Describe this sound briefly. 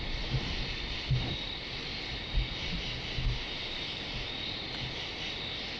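Steady high-pitched drone of night insects in the forest.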